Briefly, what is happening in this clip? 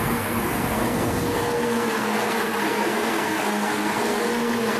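Electric passenger train running past close by on the nearest track: a continuous rumble of wheels on rail, with a steady hum over it.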